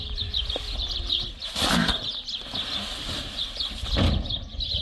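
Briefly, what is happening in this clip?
Full paper cement sacks being handled and set down, giving dull thuds now and then.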